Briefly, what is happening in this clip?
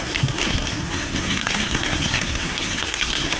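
Mountain bike rolling along a gravel dirt track.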